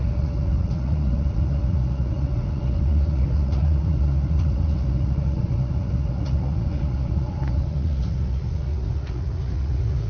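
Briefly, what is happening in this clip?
Train door warning sounding as rapid high beeping.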